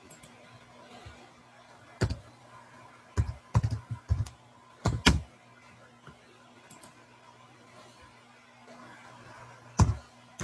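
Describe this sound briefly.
Computer keyboard keys clicking in irregular runs of keystrokes as text is typed, over a steady low electrical hum.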